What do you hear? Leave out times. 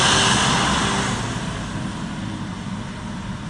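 Valtra tractor's diesel engine running steadily as it works with a front loader and bale forks.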